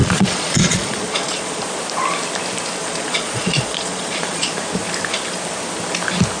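Scattered small clicks and taps over a steady hiss, with the sharpest ones shortly after the start and near the end.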